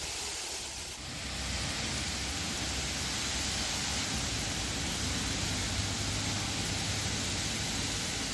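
Heavy rain pouring steadily onto wet pavement and foliage, growing louder about a second in, with a low rumble underneath.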